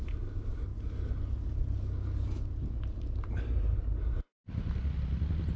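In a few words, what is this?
wind noise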